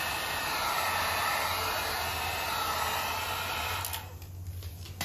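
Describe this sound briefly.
A handheld electric blower running steadily, a rush of air over a low motor hum, blowing onto the wet headlight.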